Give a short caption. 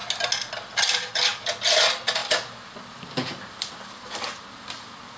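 Cinch binding machine being handled on the table.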